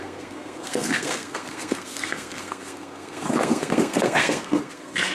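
A dog playing with a plush toy on carpet: scattered short noises from the dog and the toy, busiest from about three and a half to five seconds in.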